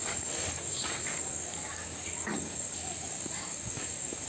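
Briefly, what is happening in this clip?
Steady high-pitched shrilling of insects such as crickets or cicadas.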